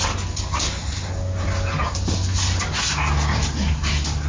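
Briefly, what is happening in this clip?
A golden retriever and an Old English Sheepdog play-wrestling: whimpers, mouthing and scuffling noises.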